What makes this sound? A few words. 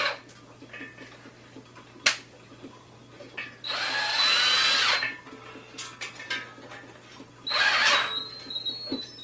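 drill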